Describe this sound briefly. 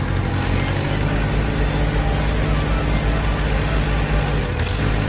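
Allis-Chalmers D14 tractor's four-cylinder gasoline engine running steadily at an even speed.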